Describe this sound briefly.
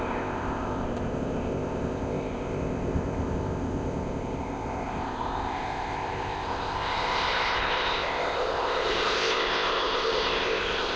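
Airbus A321-100 jet engines running as the airliner moves along the ground past the listener.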